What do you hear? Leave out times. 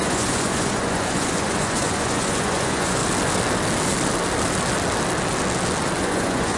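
Electric motor and propeller of an HK Skipper RC seaplane in flight, heard from a camera on the plane itself: a steady drone with a low hum under heavy rushing air noise.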